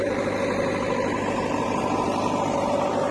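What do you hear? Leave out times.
Diesel engine of a JCB 3DX backhoe loader running steadily, with a tractor's diesel engine running alongside.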